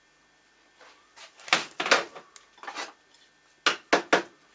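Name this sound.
hand tools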